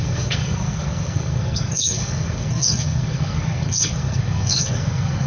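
Four short, high-pitched chirping calls, each swooping up and down in pitch, about one a second, over a faint steady low hum.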